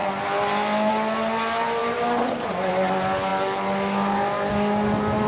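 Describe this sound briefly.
Drag-race cars, a turbocharged Mitsubishi Lancer Evolution X GSR among them.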